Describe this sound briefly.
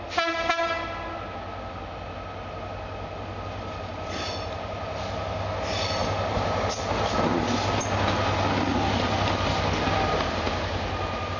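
Class 67 diesel locomotive's two-stroke V12 engine running as it pulls away on curved track.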